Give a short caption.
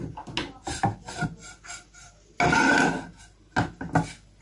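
A silicone spatula stirring dry breadcrumbs in a nonstick frying pan: irregular scraping and rustling with knocks and taps against the pan, two of them much louder.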